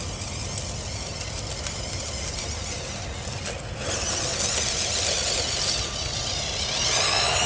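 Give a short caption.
1/12-scale FMS Toyota FJ45 RC crawler driving over loose pebbles: its electric motor and drivetrain run with a steady hiss.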